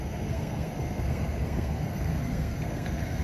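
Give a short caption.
Low, steady outdoor rumble with a few faint clicks, heard while walking with a hand-held phone.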